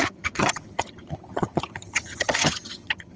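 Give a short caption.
Hockey card box and its packs being torn open and handled.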